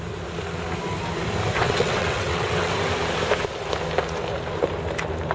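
Jeep Wrangler JK driving slowly past at low revs, its engine a steady low drone that swells as it comes close about one and a half to three and a half seconds in. Its tyres give scattered sharp clicks over the gravel.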